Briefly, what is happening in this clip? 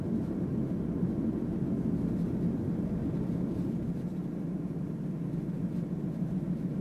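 Mitsubishi Pajero Mini kei SUV on the move.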